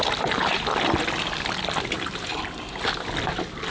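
Hands kneading chunks of mutton in a yogurt and spice paste in a large aluminium pot: wet squelching with quick, irregular smacks.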